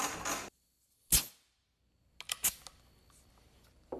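One sharp, loud crack about one and a half seconds in, then a couple of lighter clicks and knocks: tools being picked up and handled on a wooden workbench.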